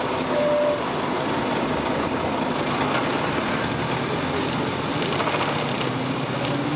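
Nova Bus RTS city bus with a Detroit Diesel Series 50 engine running steadily under way, heard from aboard the bus as continuous engine and road noise. A brief high tone sounds about half a second in.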